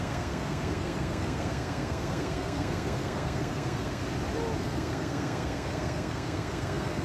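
Steady roar of Niagara's Horseshoe Falls: a loud, even rushing noise, heaviest in the low range.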